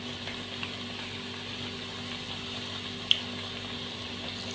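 Hot oil sizzling steadily as lachha pakora fritters deep-fry, with a low steady hum underneath and one short click about three seconds in.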